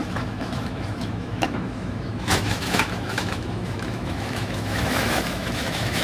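Metal spoon clinking against a ceramic bowl a few times, then a rustling patter as granola is poured into the bowl near the end, over a low steady hum.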